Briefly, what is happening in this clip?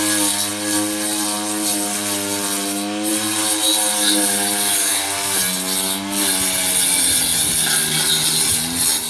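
Homemade brush cutter with a 775 DC motor on 24 volts, its steel-plate blade whining steadily.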